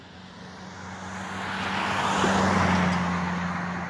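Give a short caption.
A car passing by.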